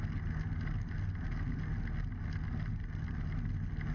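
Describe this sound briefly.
Steady low rumble of wind and road noise on a bicycle-mounted camera while riding along a road.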